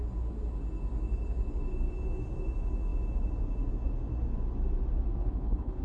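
A steady low rumbling drone, with faint high steady tones held above it.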